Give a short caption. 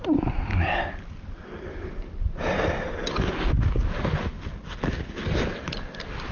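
A person breathing hard through the nose, with rustling and small cracks of leaves and twigs underfoot or in hand.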